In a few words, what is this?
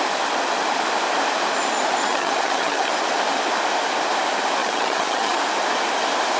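river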